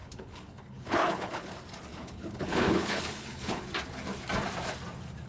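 Scrap sheet metal being handled and shifted, a run of rattling, scraping clatter that starts about a second in and eases off near the end.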